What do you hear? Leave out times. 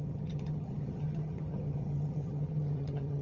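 Loader engine running steadily under load.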